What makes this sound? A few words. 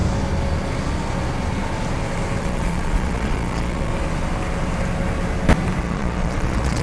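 ship engine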